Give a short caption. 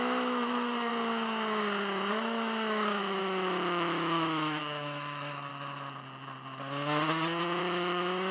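BMW S1000RR's inline-four engine running on the road, heard from the rider's seat.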